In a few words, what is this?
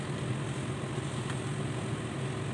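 machine hum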